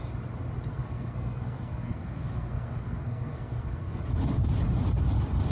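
Low rumble of a moving passenger train, heard from inside the carriage, growing louder about four seconds in.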